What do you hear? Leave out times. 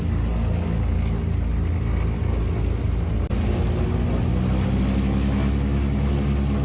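Twin piston engines and propellers of a Britten-Norman Islander heard inside the cabin, running at taxi power with a pulsing beat between the two engines.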